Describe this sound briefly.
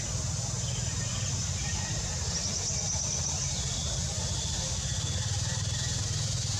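Outdoor ambience: a steady high-pitched drone of insects over a low steady rumble.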